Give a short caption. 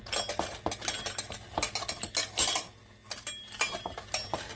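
Hand-cranked stainless steel food mill grinding tomatoes: metal scraping and clinking in irregular strokes as the blade is pressed round over the perforated disc.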